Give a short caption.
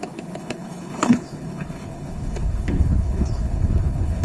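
Motor oil being poured from a plastic jug into an engine's oil filler.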